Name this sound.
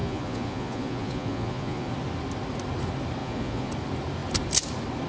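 wire stripper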